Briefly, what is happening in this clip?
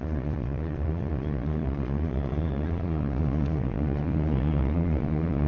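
Steady low rumble of road and engine noise inside a moving Hyundai car's cabin.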